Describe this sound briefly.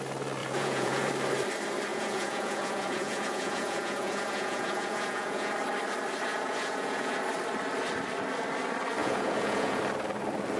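AS350 AStar-type single-engine helicopter running with its rotor turning as it lifts off and hovers.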